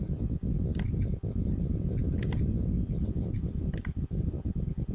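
A few faint sharp clicks of a computer mouse, about a second and a half apart, over a low steady rumble.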